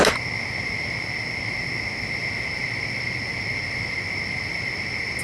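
Bar chatter cuts off with a sharp click just after the start, leaving a faint, steady high-pitched tone, two pitches held without a break.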